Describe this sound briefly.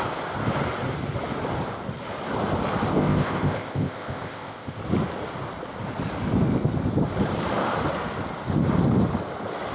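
Wind buffeting the microphone in irregular gusts, over small waves washing on the shore.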